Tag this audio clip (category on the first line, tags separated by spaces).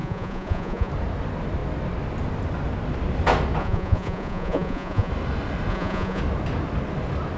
Soundscapes > Urban
city urban